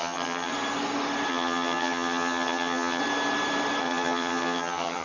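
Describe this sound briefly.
Electric leaf blower running off an inverter.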